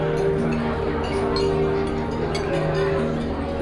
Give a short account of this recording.
in the Wedding restaurant, Binaural recordings, Sony PCM D50+ Soundman OKM II